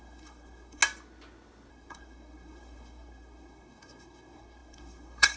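Ceramic dinner plates clinking twice, once about half a second in and again near the end, each a sharp knock with a brief ring, with a softer click between.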